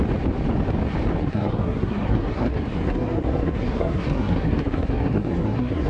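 Shan-e-Punjab Express train running at speed: a steady, loud rumble of wheels and track, with wind buffeting the microphone.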